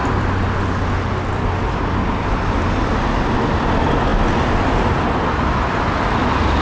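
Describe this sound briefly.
Longboard wheels rolling over pavement, a steady rumble with a few sharp clicks, under city road traffic.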